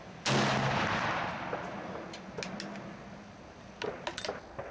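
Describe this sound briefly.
A single shot from a Snider-Enfield Mk III cavalry carbine firing a copy of the black-powder Mk IX cartridge.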